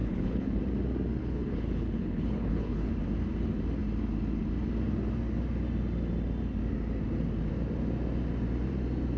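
Motorcycle riding along at a steady pace, its engine note holding level with no revving or shifting.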